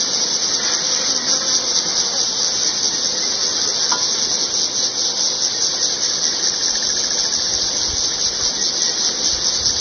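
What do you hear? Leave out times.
Insect chorus: a steady, high-pitched shrilling with a fast, even pulse.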